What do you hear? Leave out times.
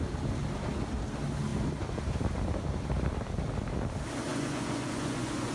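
A small boat's 50 hp outboard motor running at speed, with wind buffeting the microphone and water rushing past the hull.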